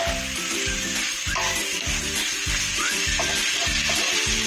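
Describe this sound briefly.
Cabbage, carrots and shrimp sizzling in a hot wok, turned with a wooden spatula that scrapes and knocks against the pan.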